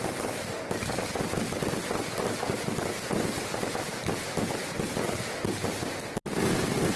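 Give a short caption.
Consumer firework cakes and aerial shells in a finale barrage: rapid, overlapping bangs and crackling with no break.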